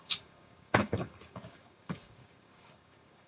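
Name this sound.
breathing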